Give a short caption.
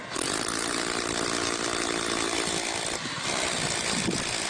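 Electric drill with a long masonry bit boring anchor holes into asphalt through the mounting holes of a rubber speed hump.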